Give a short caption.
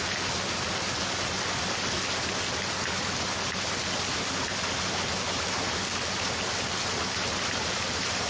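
Steady rushing of water through the paddles of a canal lock, with a low steady hum underneath.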